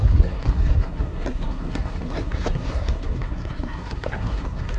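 Lake water lapping and splashing against a kayak hull, with many short splashes. Wind rumbles on the microphone throughout.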